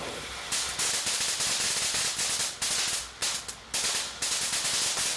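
Lesli El Diablo firework fountain rushing steadily, then about half a second in breaking into dense, rapid crackling that comes in bursts with short gaps between them.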